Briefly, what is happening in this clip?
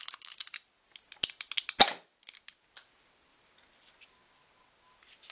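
Close handling noise from a small plastic Nerf pocket blaster and its foam dart being turned over in the fingers.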